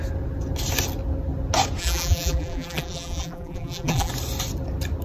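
Knife spreading peanut butter onto apple slices: a few faint, soft scraping strokes.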